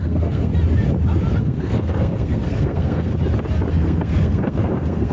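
Wind buffeting the microphone on the deck of a boat under way, a steady low rushing noise over the wash of water.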